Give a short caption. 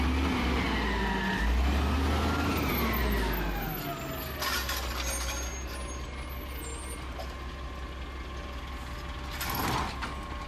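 Garbage truck with a Wayne Curbtender side-loader body pulling up.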